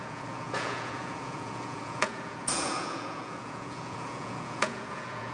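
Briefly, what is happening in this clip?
Water from a leak in the hangar roof dripping into plastic buckets: about half a dozen single drops land at uneven intervals, each a sharp tap, over a steady low hum.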